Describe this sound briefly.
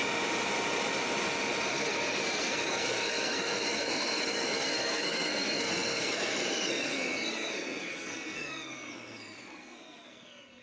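Dyson DC07 vacuum cleaner running: a steady motor whine over rushing air.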